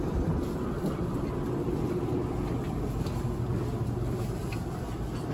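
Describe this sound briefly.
Steady low rumble and hum inside a Meitetsu 1000 series Panorama Super railcar.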